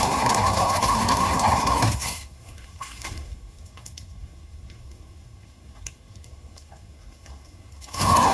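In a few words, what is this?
paint spinner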